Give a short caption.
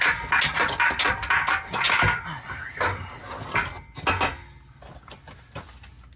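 Stock exhaust pipe and muffler of a Jeep Wrangler JL knocking and scraping, metal on metal, as it is worked off its exhaust hangers and walked out by hand.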